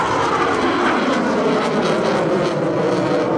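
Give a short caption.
F/A-18 Hornet's twin General Electric F404 engines running loud in afterburner during a pass, a rough, crackling roar with a whine that falls steadily in pitch as the jet moves away.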